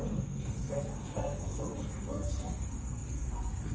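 Crickets chirping: a steady, high, pulsing trill, with short lower notes repeating about twice a second beneath it.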